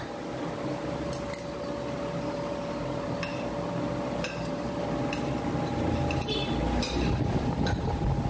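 Spoons and forks clinking and scraping against plates as two people eat, about a dozen short clinks scattered irregularly, over a steady background hum.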